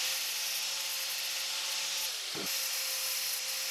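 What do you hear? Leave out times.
Angle grinder with an abrasive disc grinding the steel jaws of a monkey wrench: a steady motor whine over grinding hiss.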